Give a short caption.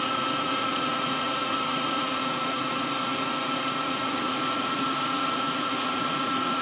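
Electric food processor running steadily, blending milk and crushed ice into a milkshake. Its motor holds an even, unchanging whine throughout.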